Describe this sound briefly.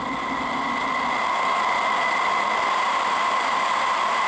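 Triple outboard motors running at high speed, a steady high whine over the rush of wind and spray.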